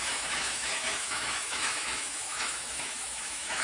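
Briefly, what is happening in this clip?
Heavy hurricane rain pouring down, a dense steady hiss that swells and eases in level.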